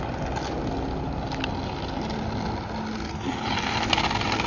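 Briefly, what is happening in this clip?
Remote-control toy Lamborghini driving across a rough asphalt driveway: a steady whirr of its small motor and wheels.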